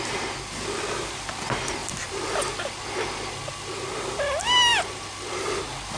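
A kitten meowing once, a short high call that rises and then falls in pitch, a little past halfway. A sharp click comes a couple of seconds in.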